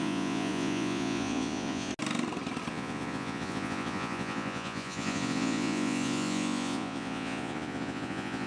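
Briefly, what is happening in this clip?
Small motorcycle engine of a custom fat-tyre Honda Chaly running and being revved, its pitch rising and falling.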